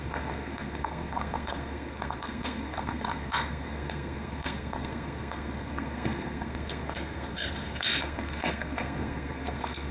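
Irregular small clicks and ticks of a plastic-cased analog panel voltmeter being handled while a small screwdriver turns the zero-adjust screw on its front, with one louder click about seven and a half seconds in.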